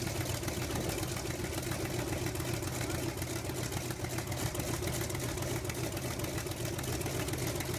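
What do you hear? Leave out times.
Douglas A-1 Skyraider's Wright R-3350 18-cylinder radial engine running steadily at low, idle-to-taxi power, its propeller turning.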